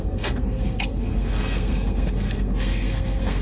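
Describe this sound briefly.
Steady low hum of a car interior, with a few small clicks and a brief paper rustle as a man chews a sandwich and wipes his mouth with a napkin.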